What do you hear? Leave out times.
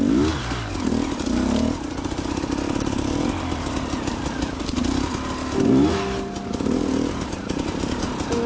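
Two-stroke enduro motorcycle engine, a KTM EXC 250, revving up and down as it is ridden off-road, its pitch rising and falling in repeated surges with short steadier stretches between.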